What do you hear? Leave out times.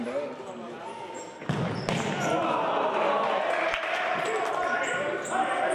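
Live sound of a futsal match in a reverberant sports hall: players and spectators shouting, sharp knocks of the ball being struck, and squeaks of shoes on the court floor.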